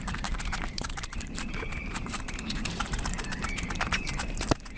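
Close-miked eating sounds: a dense run of wet mouth clicks and smacks from chewing and licking curry off the fingers. Near the end comes the soft squish of rice and dal being mixed by hand.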